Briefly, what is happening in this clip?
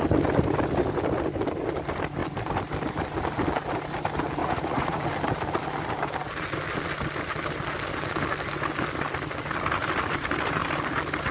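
Motorboat under way at speed: a steady engine drone under the rush of water along the hull and wind buffeting the microphone.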